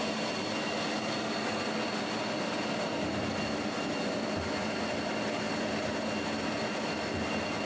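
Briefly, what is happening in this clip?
Jet aircraft engine running steadily, heard from inside the cockpit during landing rollout and taxi: a constant whine with high steady tones over a loud rushing noise.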